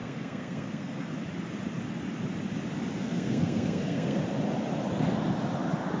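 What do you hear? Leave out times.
Rough surf breaking and washing up a sandy beach: a continuous rush that swells and eases.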